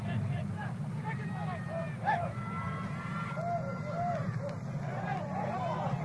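Field-level sound of a soccer match: players shouting and calling to each other across the pitch over a steady low crowd and stadium rumble, with one drawn-out shout about halfway through.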